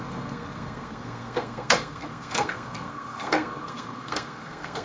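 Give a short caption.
Irregular clicks and small knocks of hands and tools working inside an opened amplifier's metal chassis, a dozen or so at uneven intervals, over a faint steady hum.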